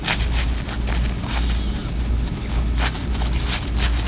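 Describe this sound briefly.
Thin paper napkin layers crinkling and rustling as fingers pull them apart to fluff out a paper flower.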